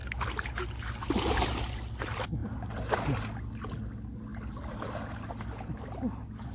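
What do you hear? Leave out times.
Shallow muddy paddy water sloshing and splashing as people wade and grope through it by hand.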